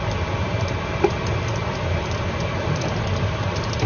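Hot oil in a frying pan crackling with many small, sharp pops, over a steady low rumble. The oil has been heated on high until it gives off vapour, ready for tempering mustard seeds.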